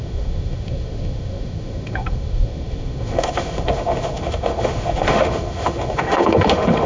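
Water splashing and sloshing around a small wooden banca, over a low wind rumble. A louder stretch of irregular splashing and knocking starts about three seconds in and is loudest near the end.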